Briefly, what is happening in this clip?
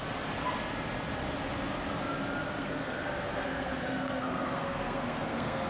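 Emergency vehicle sirens wailing, several at once, their rising and falling sweeps overlapping.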